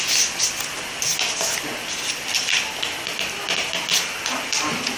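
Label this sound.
paper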